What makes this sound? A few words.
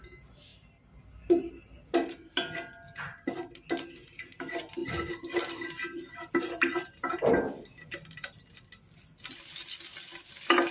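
frying oil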